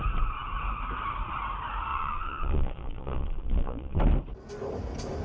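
Car tyres skidding with a screech for about two and a half seconds, then three thuds as the car jolts off the road into the verge.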